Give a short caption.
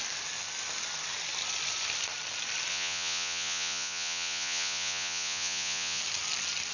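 Pounded beef slices sizzling steadily in hot oil on a ridged grill pan.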